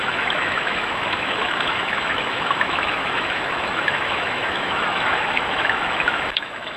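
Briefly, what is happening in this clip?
A shallow stream running over stones, a steady trickling rush.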